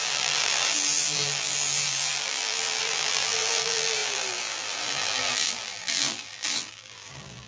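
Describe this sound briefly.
Angle grinder sanding body filler on a fiberglass panel: a steady motor whine under a rough, loud scraping hiss.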